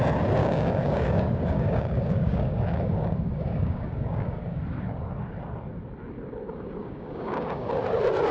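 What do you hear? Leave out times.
F-16 fighter jet engine noise during flybys.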